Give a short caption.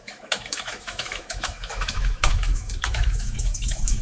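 Typing on a computer keyboard.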